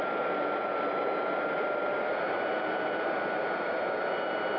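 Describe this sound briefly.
Electric brushless motor and propeller of an FMS P-40B Tomahawk RC warbird running at a steady high-pitched whine, heard from on board the plane over loud rushing wind.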